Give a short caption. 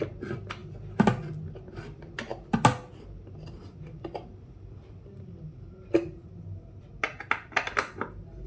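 Irregular metallic clicks and taps of an Allen key working the bolts that fix an office chair's steel tilt-mechanism plate to the seat, as the bolts are tightened.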